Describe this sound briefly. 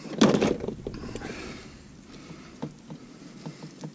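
Handling noises of a channel catfish being worked free of a landing net on a boat deck: irregular knocks, rustles and clatter.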